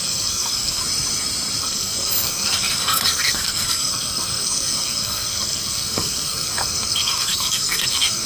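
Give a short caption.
Steady chorus of night insects such as crickets, a high continuous trill, with a few sharp isolated clicks here and there.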